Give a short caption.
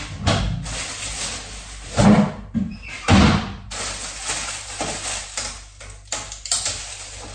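Household items being picked up and set down on a kitchen worktop during cleaning: a run of knocks and clatters.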